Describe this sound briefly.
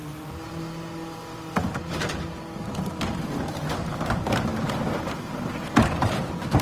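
Ez-Pack Apollo rear-loader garbage truck working.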